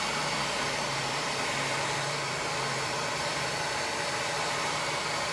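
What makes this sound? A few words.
hair dryer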